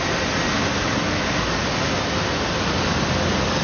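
Steady wash of street traffic and engine noise, with a few faint steady high tones running through it.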